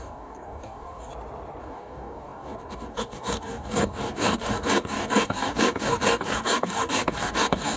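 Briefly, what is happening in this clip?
Handsaw (rip saw) cutting softwood fence-picket boards, a rapid, steady back-and-forth rasp of the teeth through the wood.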